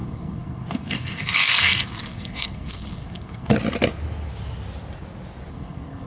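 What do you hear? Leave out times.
Seeds being handled and tossed onto concrete patio pavers.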